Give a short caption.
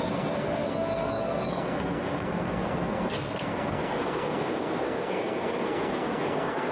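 Kawasaki R211A subway train running into the station and slowing to a halt, its wheels and running gear making a loud, steady rumble.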